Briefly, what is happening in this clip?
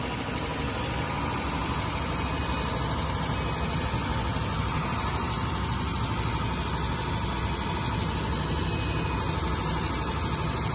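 275 kVA diesel generator set running steadily at its rated speed with no load: the output is up at about 231 volts per phase while no current is drawn.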